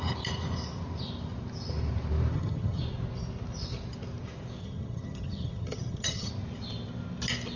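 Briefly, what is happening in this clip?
Cutlery clinking now and then against a plate while someone eats, a few sharp, separate clinks.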